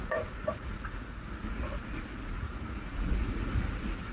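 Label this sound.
pressure cooker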